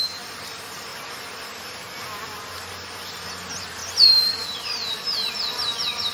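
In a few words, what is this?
insects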